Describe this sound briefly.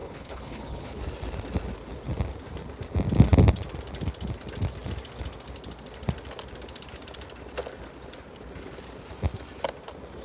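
Bicycle freewheel hub ticking as the bike coasts along a smooth road.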